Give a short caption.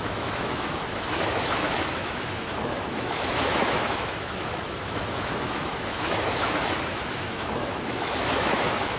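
Ocean surf.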